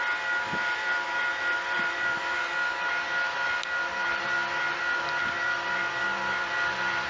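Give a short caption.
Approaching CP freight train's lead diesel locomotives: a steady hum with a held whine of several tones, growing louder as they come closer.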